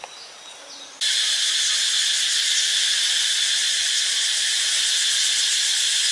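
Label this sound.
insects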